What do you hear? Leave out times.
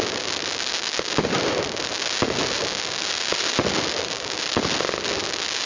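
Consumer fireworks cake ('Some Like it Hot') firing a long sequence of shots.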